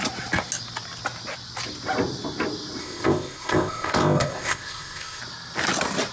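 Cast trailer hub and brake drum being worked off a 10,000 lb axle spindle by hand: scattered metallic clicks and scrapes, then a loud clank about four seconds in with a short metallic ring.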